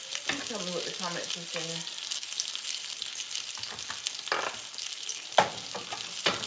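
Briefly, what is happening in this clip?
Chicken breasts sizzling in oil in a frying pan, a steady hiss. Scattered sharp clicks and knocks of utensils come over it.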